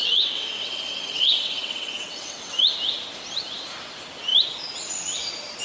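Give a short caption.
Birds calling.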